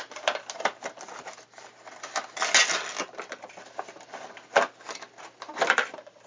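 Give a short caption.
A Funko Pop vinyl figure being unboxed by hand: cardboard flaps and the clear plastic insert rustling and crinkling.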